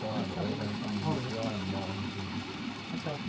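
Background chatter of other people's voices, with a steady low hum underneath.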